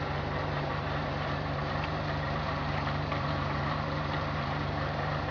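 A steady low motor hum under an even hiss, holding unchanged throughout.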